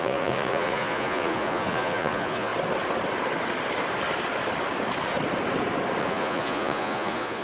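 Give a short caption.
W11K four-roller plate bending machine running as a thin steel sheet is fed through its rolls and bent into a cone: a steady rushing, scraping noise with a few faint ticks.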